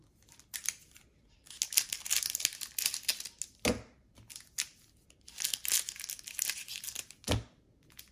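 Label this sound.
plastic wrapper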